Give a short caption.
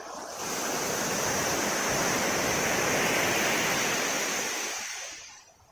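Ocean wave breaking and washing up a pebble beach.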